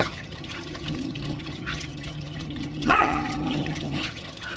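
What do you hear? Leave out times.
Two dogs playing rough together, with scuffling and short barks.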